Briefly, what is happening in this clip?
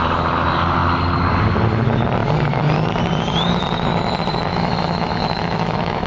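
Loaded turbo-diesel semi truck pulling hard under full throttle, with a high turbo whistle over the engine.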